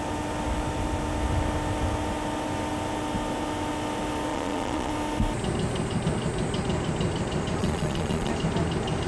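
Running noise of an old local train car heard from inside: a steady hum with two held tones, then, after a sudden change about five and a half seconds in, rougher car and rail noise with a faint fast ticking.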